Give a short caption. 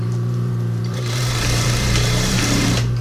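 Sewing machine stitching through heavy denim in back-and-forth darning runs over a torn seam, with a steady motor hum underneath.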